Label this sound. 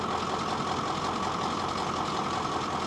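engine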